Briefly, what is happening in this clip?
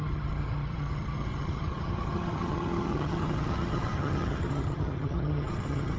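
Husqvarna Svartpilen 401's 399cc single-cylinder engine running under way, with wind noise.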